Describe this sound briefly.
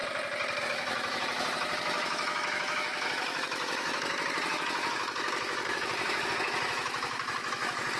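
Small single-cylinder engine of a single-wheel power weeder running steadily under load with a rapid, even knocking beat as its tines till the soil.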